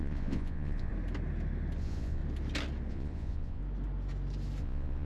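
BMW E46 M3's S54 inline-six running as the car is driven slowly, heard from inside the cabin as a steady low drone, with a short click about two and a half seconds in.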